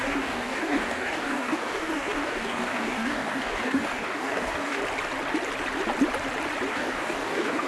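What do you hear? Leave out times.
Shallow, rocky stream flowing steadily over stones and gravel riffles.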